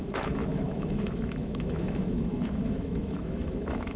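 Footsteps on a gravel path, faint scattered crunching clicks over a steady low rumble.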